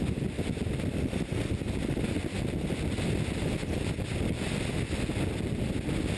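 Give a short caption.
Race car at speed on track: its engine running hard under the wind noise of the onboard camera, a steady dense rumble with no sharp events. The car's gearbox is stuck in fourth gear.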